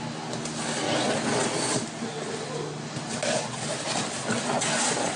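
Craft knife slicing through packing tape along a cardboard box seam, a scraping cut. About halfway there is a sharp snap as the flaps are pulled apart, then the cardboard flaps rustle and scrape as they are pushed open.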